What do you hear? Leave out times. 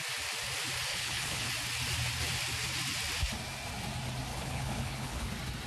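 N-gauge Nagoya Tsurumai Line 3000 series model trains running on the layout track: a steady high hiss and whir of motor and wheels.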